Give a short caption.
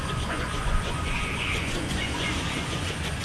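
Birds chirping in the background.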